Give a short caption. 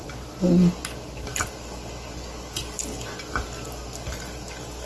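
A person eating with her bare hands: faint chewing and small clicks and squishes of fingers picking food off a plate.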